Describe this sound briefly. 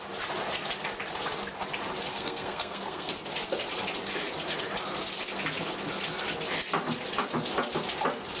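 Ice water poured steadily from a small container over a person's head, streaming down and splashing onto the shower floor.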